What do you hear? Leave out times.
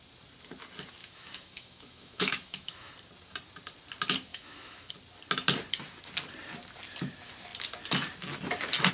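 Irregular clicks, taps and scraping of hand tools (pliers and a hook-blade knife) working a small AC fan motor's copper-wound stator apart, cutting and pulling its lead wires.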